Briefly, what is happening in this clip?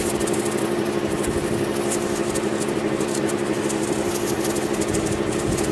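Compressed air hissing from a hand blow gun in short on-off bursts over a steady low hum.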